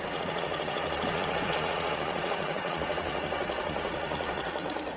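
Alfa Alfamatic 103-3 sewing machine, driven by a foot treadle, sewing a straight stitch at a reduced stitch length: a fast, even clatter of needle strokes.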